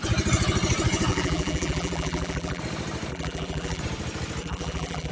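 Small Yanmar single-cylinder diesel engine running at idle with a steady, rapid beat. The engine is low on power from a leaking valve, which the owner puts down to loss of compression.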